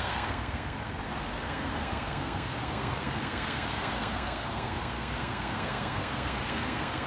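Street noise of traffic on a wet road with wind buffeting the microphone: a steady low rumble under a hiss that swells for a couple of seconds midway.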